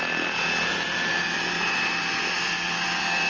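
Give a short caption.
Electric-powered radio-controlled scale model helicopter with a 1.8 m rotor running steadily in low flight: a high motor-and-gear whine with several steady tones over the rotor noise.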